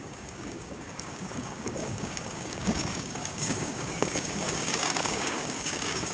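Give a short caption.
Dog sled runners hissing over packed snow as the sled is pulled along.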